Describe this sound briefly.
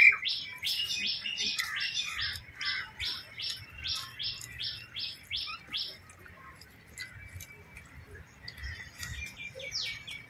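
Birds chirping.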